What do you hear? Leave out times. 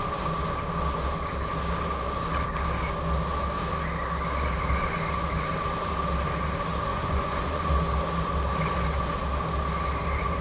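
Gotway MSP electric unicycle's hub motor whining at a steady pitch while cruising, with wind buffeting the microphone.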